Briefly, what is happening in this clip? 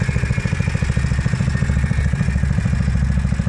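Small Lombardini petrol engine on a walk-behind sickle-bar mower, running steadily at a raised speed.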